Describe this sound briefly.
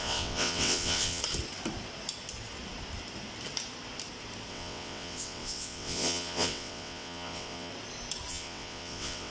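Metal forks clinking and scraping on a stainless steel plate as they break into crisp deep-fried spaghetti, with crackling.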